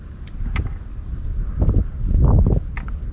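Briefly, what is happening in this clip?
Small clicks and rustles of fishing line and tackle being handled in a metal boat.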